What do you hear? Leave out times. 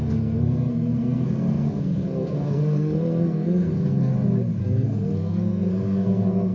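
A pack of stock car engines racing on a dirt track, several at once, their pitches rising and falling as the cars accelerate and lift off through the corners.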